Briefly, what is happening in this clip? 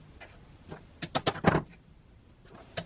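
A series of sharp taps, a mallet striking a punch to mark screw holes.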